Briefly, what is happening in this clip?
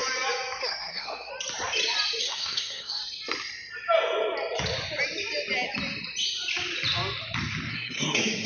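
A basketball bouncing on a hardwood gym floor during a game, with indistinct shouting and chatter from players and spectators echoing around a large gym.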